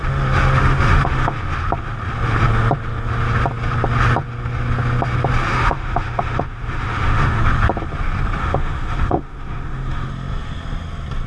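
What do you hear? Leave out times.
Sport motorcycle engine running under way, with wind and road buffeting on the on-board microphone crackling through the first part.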